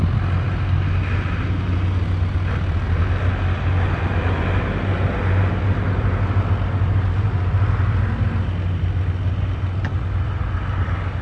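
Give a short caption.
Tractor diesel engines running steadily.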